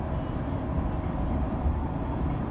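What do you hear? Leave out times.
Steady low rumble of road and wind noise from a car at speed, heard from inside its cabin.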